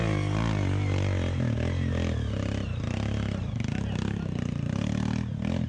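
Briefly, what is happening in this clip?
Honda CRF dirt bike's single-cylinder four-stroke engine revving up and down in repeated throttle bursts under load as it climbs a steep, rocky trail.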